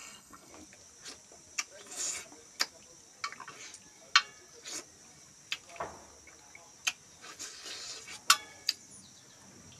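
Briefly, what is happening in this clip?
Eating sounds: irregular sharp clicks and smacks of chewing and lips, with fingers picking fish off the bone on a steel plate.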